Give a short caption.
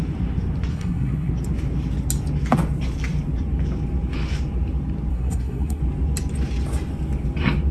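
Hair shears snipping and a comb drawn through wet hair on a mannequin head: scattered faint clicks and a few soft swishes over a steady low room rumble.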